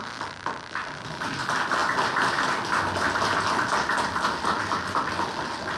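Audience applause: a few scattered claps at first, building into dense clapping and then thinning out near the end.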